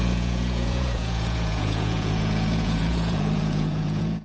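John Deere 5050D tractor's three-cylinder diesel engine running steadily while pulling a trailer loaded with mud. It cuts off suddenly near the end.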